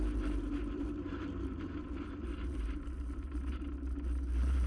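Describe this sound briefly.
ATV engine running close up under a front-rack camera mount.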